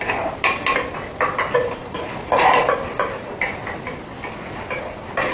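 Fork and chopsticks clicking and scraping against disposable bowls as noodles are eaten, in irregular small ticks with a few louder bursts.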